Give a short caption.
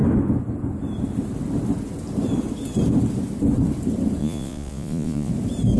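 Thunder rolling and rumbling over steady rain from a thunderstorm that is moving away.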